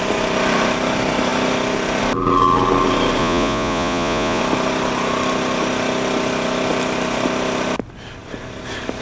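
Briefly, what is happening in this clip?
Steady mechanical drone of engine-driven machinery, with several pitched hum lines.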